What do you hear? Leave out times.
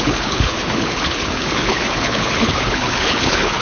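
Creek water running, a steady rushing with scattered splashes and crackles.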